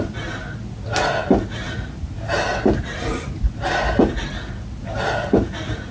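Hard, gasping breaths between repeated jump-squats, with a short thud about every second and a half as both feet land on a carpeted floor, five landings in all.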